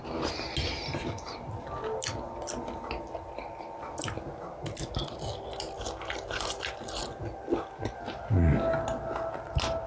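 Close-up chewing and mouth sounds of a person eating, with many small wet clicks. A brief low voiced sound comes about eight and a half seconds in, and a sharp click a second later.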